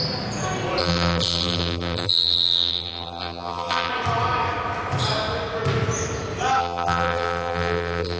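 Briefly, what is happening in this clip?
Basketball game in a large gym: a basketball bouncing on the hardwood floor, sneakers squeaking, and players' voices calling out, all echoing in the hall.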